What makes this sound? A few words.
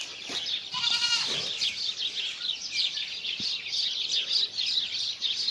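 goat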